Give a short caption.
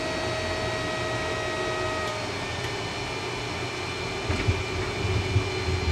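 Cockpit sound of a T-6B Texan II's Pratt & Whitney PT6A-68 turboprop on landing.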